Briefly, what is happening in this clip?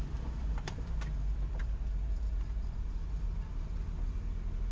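Jeep engine and road noise heard inside the cabin: a steady low rumble with a few faint clicks.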